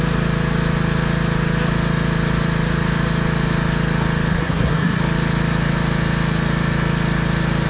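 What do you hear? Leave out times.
Pressure washer's engine running steadily at a constant speed, with the hiss of the wand spraying water onto a semi-truck cab.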